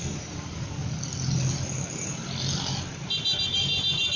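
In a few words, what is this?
traffic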